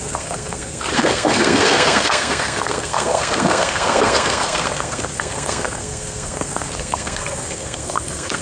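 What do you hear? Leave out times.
A hooked fish thrashing and splashing at the water's surface near the bank.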